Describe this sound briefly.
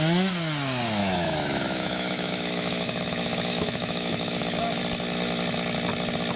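Two-stroke chainsaw trimming wooden piles.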